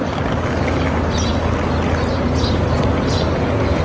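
Steady low outdoor rumble of wind on the microphone and distant traffic, with light footsteps on paving at a walking pace, about three steps every two seconds.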